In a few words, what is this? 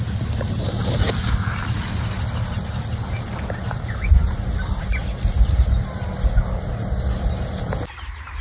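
cricket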